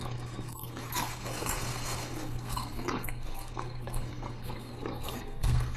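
Close-up mouth sounds of people chewing fried chicken and fries: wet smacks and small crunchy clicks. One dull thump near the end.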